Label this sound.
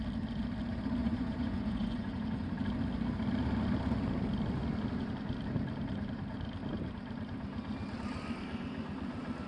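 motorcycle engine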